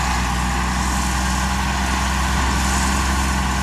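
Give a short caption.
Heavy diesel engine of earthmoving machinery running steadily.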